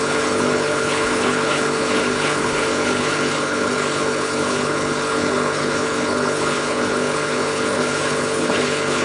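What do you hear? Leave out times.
Ruris Pro Power Jet 1900 pressure washer's induction motor and pump running while spraying foam through the multijet lance.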